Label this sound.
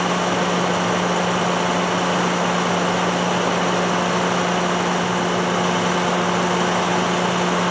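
machinery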